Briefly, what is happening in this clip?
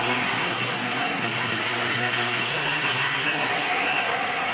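Nippei centreless grinder running with its regulating wheel turning under test.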